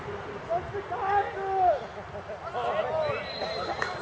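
Distant shouts and calls of footballers during play, two short bursts of shouting over steady outdoor background noise, no clear words.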